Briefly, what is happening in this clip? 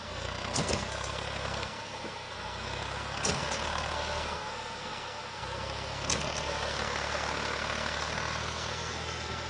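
Farm tractor engine working under load while towing a pickup out of a ditch on a chain; the engine note steps up and down.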